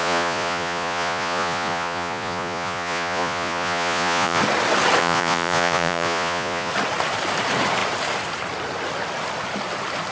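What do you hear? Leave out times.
Sea surf breaking on a beach.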